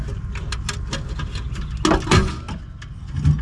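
Light clicks and taps of hands handling the gas valve and burner assembly inside a packaged gas furnace unit, with a louder knock a little past one and a half seconds in, over a steady low rumble.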